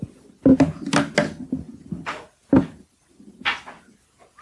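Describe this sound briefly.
A series of sharp knocks and clicks as equipment is handled at a lectern.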